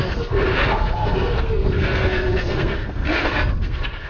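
Wind rumbling on the microphone of a running camera, with hard rhythmic breathing about once a second and a distant announcer's voice over stadium loudspeakers.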